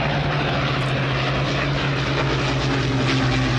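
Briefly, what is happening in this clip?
Avro Lancaster's four Rolls-Royce Merlin piston engines, with a Hawker Hurricane alongside, droning in a low flypast.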